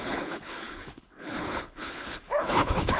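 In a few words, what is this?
dog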